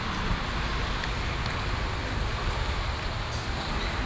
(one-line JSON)
{"title": "宜蘭河濱公園, 宜蘭市 - in the Park", "date": "2014-07-07 17:27:00", "description": "Play basketball, Traffic Sound, Very hot weather", "latitude": "24.76", "longitude": "121.76", "altitude": "8", "timezone": "Asia/Taipei"}